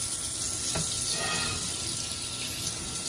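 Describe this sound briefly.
A sponge scrubbing a soapy tray in a stainless steel sink with repeated rubbing strokes.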